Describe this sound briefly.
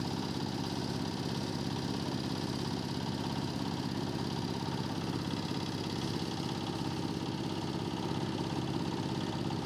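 Branch and twig chopper machine running steadily under its stationary engine, shredding leafy branches fed into the hopper: an even engine beat under a loud hiss from the chopping blades.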